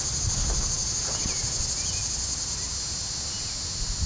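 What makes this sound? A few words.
insects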